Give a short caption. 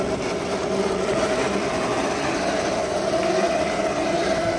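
Homemade 2000-watt, 48-volt electric go-kart driving along a tarmac lane.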